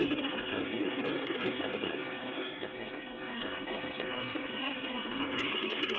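Steady running noise of a moving road vehicle, engine and road noise together, with a faint steady whine over it.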